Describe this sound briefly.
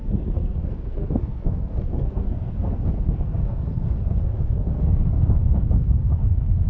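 Wind rushing over the microphone of a camera hanging under a parasail.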